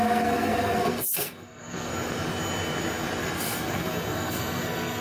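Steady electric motor whine from an automated tool-prep station. It cuts off abruptly about a second in and gives way to a lower, even machine hum.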